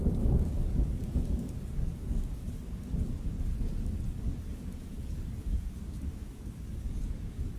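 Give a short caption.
Steady rain falling.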